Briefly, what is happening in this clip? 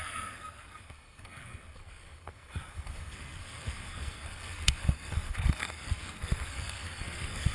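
Wind rushing over the microphone and mountain bike tyres rolling fast over a dirt trail, with frequent sharp knocks and rattles as the bike hits bumps.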